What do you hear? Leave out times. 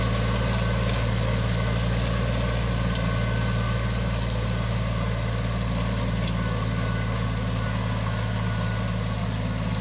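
Kubota Aste A-195 compact tractor's diesel engine running under load while pulling a two-furrow plough through the soil.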